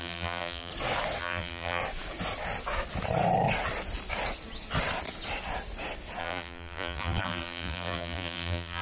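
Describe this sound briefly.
Two American bulldogs playing tug-of-war on a flat canvas hose, with dog breathing and straining noises mixed with scattered sharp scuffs and knocks from the pulling.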